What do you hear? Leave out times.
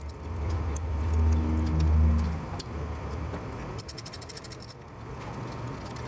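Worm-drive hose clamp being tightened with a nut driver around an exhaust pipe, in several short bursts of rapid metallic clicking.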